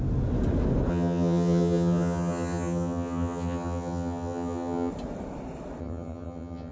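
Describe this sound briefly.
A vehicle passing on the road.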